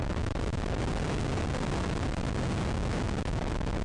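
Strong wind buffeting the microphone: a loud, steady rush of noise with no let-up.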